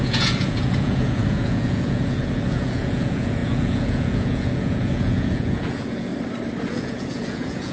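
Steady low rumble of heavy engines running, easing off a little about five and a half seconds in, with one brief sharp clatter about half a second in.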